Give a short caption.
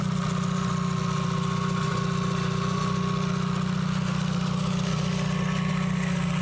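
Yamaha F20 four-stroke outboard motor running at a steady idle with its top cowling off.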